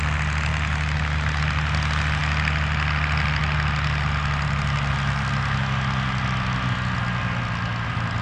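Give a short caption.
A steady low engine hum, idling, over a constant hiss.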